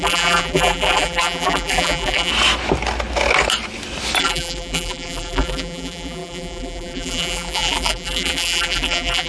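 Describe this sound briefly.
Scissors cutting through a sheet of watercolor paper: a long run of irregular snips and blade scrapes.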